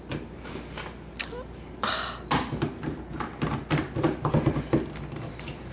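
Sharp clicks and knocks of a plastic personal-blender cup being handled, with a short rustle a little after one and a half seconds in and a quick run of clicks around three and a half to four and a half seconds in as the blade lid is twisted onto the cup.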